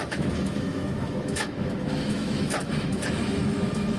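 A tram running on street track, heard from on board as a steady low rumble. Five sharp knocks come at uneven intervals as its wheels pass over rail joints and crossing track.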